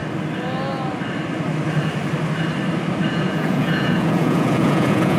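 A CC 206 diesel-electric locomotive and its train approach and run alongside the platform, the rumble of engine and wheels growing steadily louder. A short high beep repeats about twice a second through most of it.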